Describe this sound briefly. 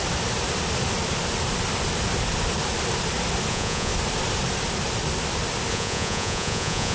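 Brooks Falls, a low river waterfall, pouring steadily: a dense, even rush of whitewater.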